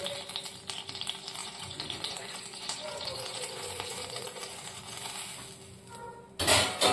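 A bead of water sizzling and crackling in an empty iron kadhai heating on a gas burner, dying away as it boils off after about five or six seconds. Near the end come two loud, short bursts of noise.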